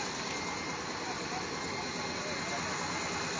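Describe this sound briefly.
A truck-mounted well-drilling rig's engine running steadily, a constant mechanical drone with a faint high whine.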